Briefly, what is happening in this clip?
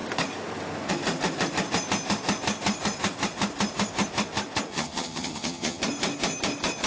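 Indeco HP 12000 hydraulic breaker on an excavator, pounding rock in rapid, evenly repeating blows.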